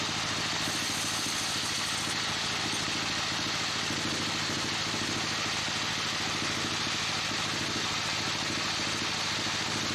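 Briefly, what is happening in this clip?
Band sawmill running steadily as its blade saws through a trembesi (rain tree) log.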